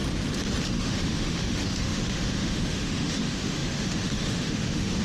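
Steady rushing beach ambience of wind and surf, with the wind buffeting the microphone and a few faint clicks.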